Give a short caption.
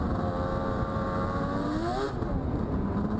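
1998 Arctic Cat Thundercat 1000's three-cylinder two-stroke engine running under way at a steady speed.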